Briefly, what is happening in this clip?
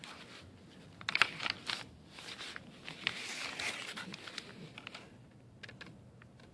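Stiff coffee-dyed paper pages and cards of a handmade junk journal rustling and crinkling as they are handled, with a card slid out of a pocket.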